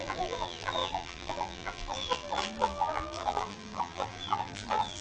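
Chickens clucking in many short, separate calls, with high falling chirps mixed in.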